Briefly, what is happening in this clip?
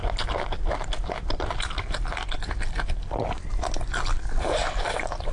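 Close-miked eating of spicy noodles and chicken feet.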